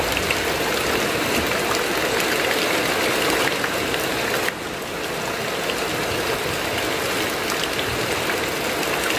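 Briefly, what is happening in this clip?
Heavy rain falling on a corrugated metal roof, a dense, steady hiss.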